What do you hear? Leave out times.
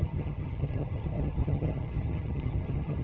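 Wind buffeting the microphone of a bicycle-mounted camera at racing speed, about 25 to 29 mph, over the rumble of road-bike tyres on the pavement, with a few faint clicks.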